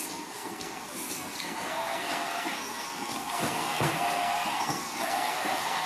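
Milking parlour machinery running with a steady mechanical din, and a sharp knock about four seconds in and another a second later.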